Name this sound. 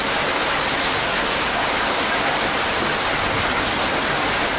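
rain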